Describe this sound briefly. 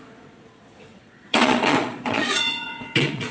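Metal cookware and utensils knocking and clanking, about half a dozen separate sharp knocks.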